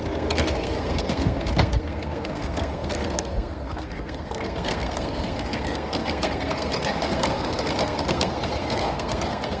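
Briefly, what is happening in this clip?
G scale model trains running on garden-railway track: a steady rumble and whir of wheels and motors, dotted with frequent light clicks.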